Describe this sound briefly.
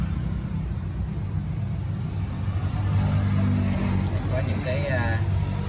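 Kubota L1-33 tractor's diesel engine idling steadily.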